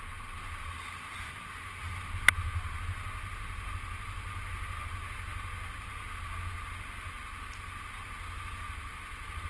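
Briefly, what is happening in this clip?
Steady din of an indoor go-kart hall with karts in the pits.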